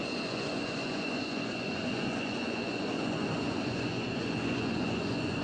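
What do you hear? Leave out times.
F-16 fighter jets taxiing, their jet engines giving a steady roar with two high, even whines on top.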